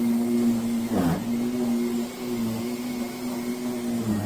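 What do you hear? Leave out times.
Rotary floor machine scrubbing a shampooed rug with its brush: a steady motor hum and whir.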